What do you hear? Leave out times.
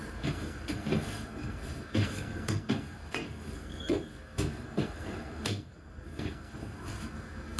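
Chapati dough being kneaded by hand on a wooden counter: irregular knocks and thumps as the dough is pushed and pressed down against the wood.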